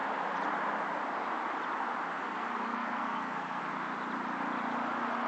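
Steady outdoor ambient noise with no clear sound from the dogs, and a faint low hum joining about two and a half seconds in.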